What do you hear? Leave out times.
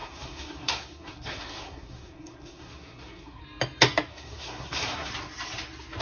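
Dishes being handled: a silicone spatula lifting pancakes out of a nonstick frying pan onto a ceramic plate, and a glass bowl set down over the plate. Scattered clinks and knocks.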